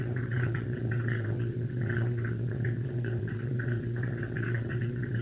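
Steady low electrical-sounding hum with a faint, uneven chattering on top, about three or four blips a second.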